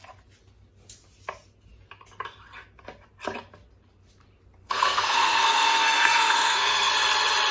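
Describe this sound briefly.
Cordless drill boring pocket holes in plywood through a pocket-hole jig. It runs in two long, steady spells with a whine.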